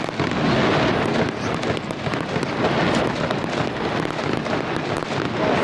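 Aerial firework shells bursting one after another: a rapid, irregular string of sharp bangs and crackles over a continuous din of reports.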